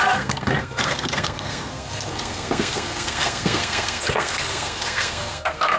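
Irregular metal clinks and knocks of a socket wrench being handled over the open top of an electric water heater, with a few sharper knocks about half a second in and again near the end, as it goes onto the heating element's flange nuts to unscrew them.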